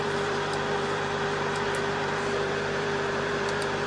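Rice combine harvester running steadily, heard from inside its cab: an even engine drone with a steady whining tone on top. A few faint clicks sound over it.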